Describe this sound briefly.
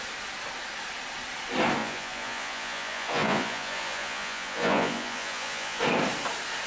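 Southern Railway S15 class 4-6-0 No. 825, a two-cylinder steam locomotive, starting its train away.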